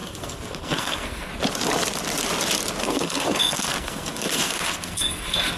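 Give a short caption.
Clear cellophane gift wrap crinkling and crackling as it is pulled off by hand, with a couple of brief high tinkles.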